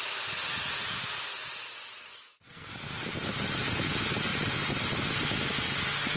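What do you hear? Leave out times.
A power tool spinning a red non-woven abrasive wheel against the steel of a hammer head, with a steady whine and hiss.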